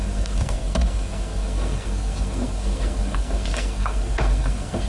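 Computer keyboard being typed on: irregular single keystroke clicks, a few at a time, over a low steady hum.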